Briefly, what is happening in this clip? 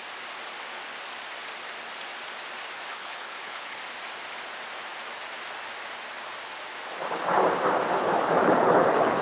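Steady rain.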